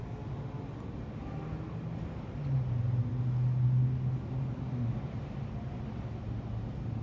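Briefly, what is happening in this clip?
Street traffic.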